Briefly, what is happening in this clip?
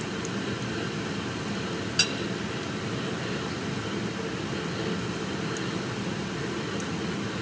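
Steady low hum and hiss, like a fan or appliance running.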